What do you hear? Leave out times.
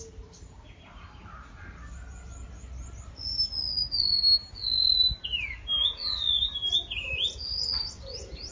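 Backyard morning bird chorus: a mix of chirps and songs, including a rapid trill of short repeated high notes.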